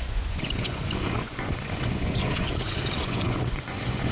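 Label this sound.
paddle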